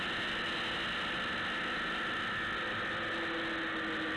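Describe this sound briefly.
Vehicle engine running steadily at road speed, recorded from the moving vehicle, with a dense even noise of travel.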